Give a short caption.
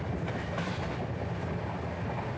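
Passenger express train running along the line, heard from on board: a steady loud rumble of the coaches with wheels clicking over the rail joints.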